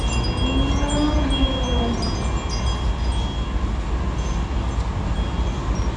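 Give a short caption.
Wind chimes ringing, several high tones held and overlapping, over a steady low rumble.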